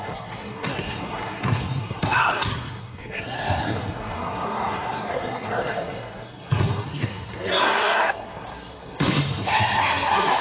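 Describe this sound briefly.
Volleyball rally in a sports hall: the ball is struck sharply several times, off hands and arms at the net, amid players and spectators shouting.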